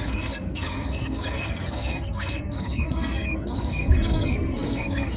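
American robin nestlings begging for food: high-pitched, rapid chirping in repeated bursts about once a second.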